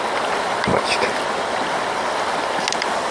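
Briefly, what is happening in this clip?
Steady rush of river water around a drifting inflatable raft, with a few sharp knocks.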